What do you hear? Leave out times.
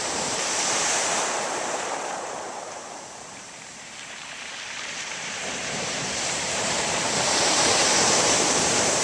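Small waves breaking and washing up a pebble beach.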